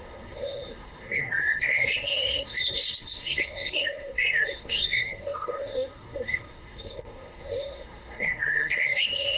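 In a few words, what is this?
birds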